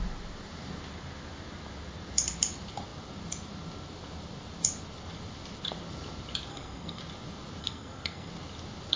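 Scattered clicks and key taps on a computer, about a dozen at uneven intervals, over a low steady room hum.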